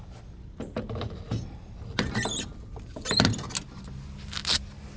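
Knocks, clicks and rattles of lawn equipment being handled and set into a truck-mounted equipment rack, louder around the middle. A low steady hum joins about four seconds in.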